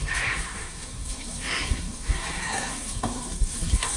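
Kebab skewers sizzling on a hot gas grill, a steady faint hiss.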